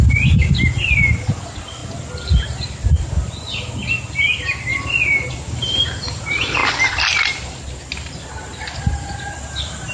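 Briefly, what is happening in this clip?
Small birds chirping outdoors in short repeated calls.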